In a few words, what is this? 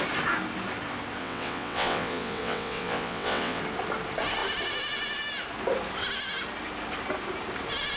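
goat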